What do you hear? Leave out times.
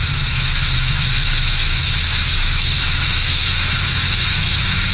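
A Volvo sedan driving at steady speed: a low engine hum with tyre and wind noise, over a constant high hiss.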